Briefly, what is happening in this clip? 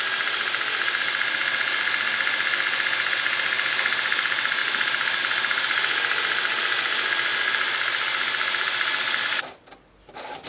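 Belt grinder running with a steel sword blade held against the belt.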